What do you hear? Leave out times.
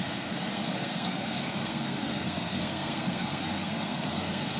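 Airbus AS350 Écureuil light helicopter running on the ground before takeoff: a steady turbine whine over the rotor noise.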